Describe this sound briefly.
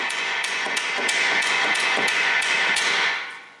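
Hammer blows on a socket set over the nut of a seized suspension stud, driving it out without damaging its threads.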